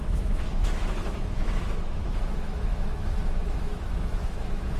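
Cabin noise inside a moving MAN NL243 CNG city bus: a steady low rumble of engine and road, with a short rush of hiss between about one and two seconds in.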